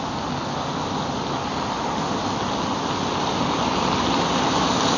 Sound effects > Vehicles
tampere car22
automobile, car, vechicle